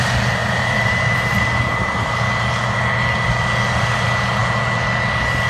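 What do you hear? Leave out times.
Combine harvester harvesting corn, its engine and threshing machinery giving a steady drone with a constant high whine, slowly fading as it moves away down the rows.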